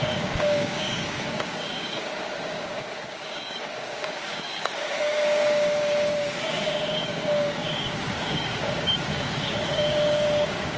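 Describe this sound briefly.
Toy RC excavator's electric motors whining in short on-off runs as the arm digs and swings, over a steady rushing noise.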